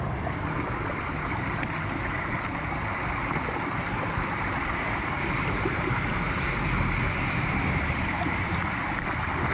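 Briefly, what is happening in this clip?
Muddy floodwater rushing and splashing into a clogged curb drain opening as a hand pulls debris from the inlet: a steady wash of water noise.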